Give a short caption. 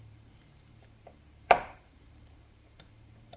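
Scattered small clicks and taps of repair tools and smartphone parts being handled.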